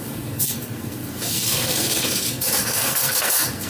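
Metal cutlery clattering as a spoon is fetched: a sliding rustle about one and a half seconds in, then a quick run of clinks.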